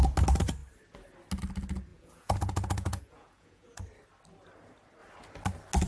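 Typing and deleting text on a computer keyboard: several quick runs of keystrokes with short pauses between them, a quieter stretch of a couple of seconds, then a last run near the end.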